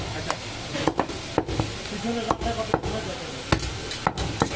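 Butcher's large knife chopping goat meat on a wooden chopping block: sharp knocks at an uneven pace, about seven of them.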